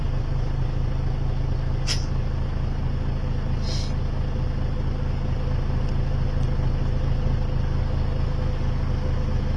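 A vehicle engine idling, heard from inside the cab as a steady low hum, with a short click about one and a half seconds in and a brief hiss about three and a half seconds in.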